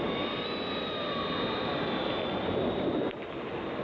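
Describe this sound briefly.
Radio-controlled model helicopter flying overhead: a steady high-pitched motor and rotor whine whose pitch shifts a little as it manoeuvres.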